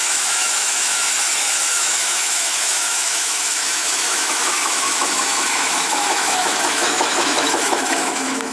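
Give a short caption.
Jonsered electric band sawmill cutting a board from a beam.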